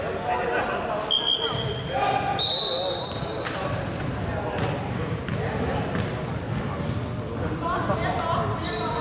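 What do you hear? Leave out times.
A basketball bouncing on a hardwood gym court, with players' voices talking throughout and the sounds echoing in a large sports hall.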